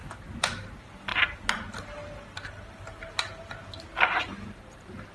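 Small clicks and taps of batteries being fitted one by one into the plastic battery compartment of a chrome touchless soap dispenser, with a few short scraping rustles as the unit is handled.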